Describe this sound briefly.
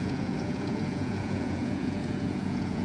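Rice combine harvester's engine running steadily under load as it works the field, an even, unbroken drone.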